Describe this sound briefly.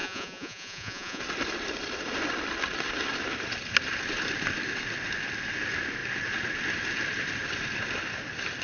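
Snowboard sliding and scraping over packed snow: a continuous rushing scrape that rises and falls in level, with a few sharp clicks.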